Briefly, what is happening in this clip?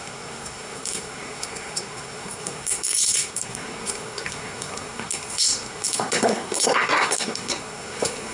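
Pairs of Samsung SDI ICR18650-20B lithium-ion cells being pried and twisted apart by hand: scattered metallic scrapes, clicks and crinkles of the spot-welded nickel strips and tape coming loose.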